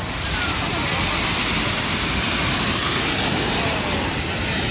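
Waves washing onto a sandy beach, with wind buffeting the microphone.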